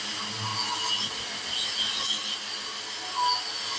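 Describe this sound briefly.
Brushless wall-chasing saw running, with a steady high motor whine over the grinding of its blades cutting a groove in a wall.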